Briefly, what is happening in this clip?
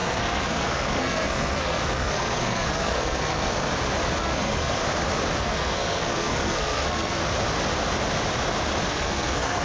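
Water pouring down the walls of the 9/11 Memorial's sunken reflecting pool, a steady, loud rushing of the man-made waterfall.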